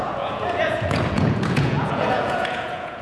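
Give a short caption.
Indoor futsal play on a wooden court in a large hall: players' voices calling out, repeated ball kicks and bounces, and short high squeaks of shoes on the floor.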